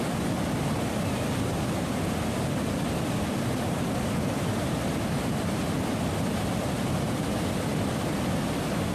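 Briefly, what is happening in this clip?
Millstone River waterfall in heavy winter flow.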